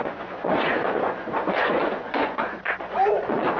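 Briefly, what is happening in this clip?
Fistfight in an old film soundtrack.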